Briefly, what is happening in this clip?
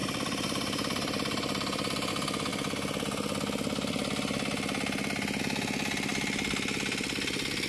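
Engine of a turtle tiller (pagong hand tractor) running steadily and loudly while it works a flooded rice paddy.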